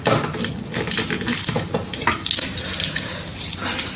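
Plastic parts of a Masterpiece MP-17 Prowl transforming figure clicking and rubbing as it is handled and its joints are moved: one sharp click about a quarter second in, then lighter irregular ticks and scraping.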